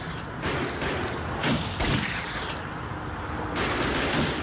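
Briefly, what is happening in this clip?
Scattered gunshots, about a dozen sharp reports at irregular intervals, each with a short echo, over a steady background of noise.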